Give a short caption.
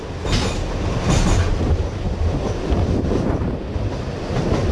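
Sóller narrow-gauge electric railway car running on the rails.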